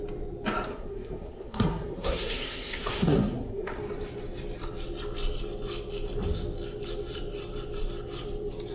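Teeth being brushed with a manual toothbrush, a quick run of scrubbing strokes, over a tap running into a sink. About two seconds in there is a louder rush of water, ending in a thump.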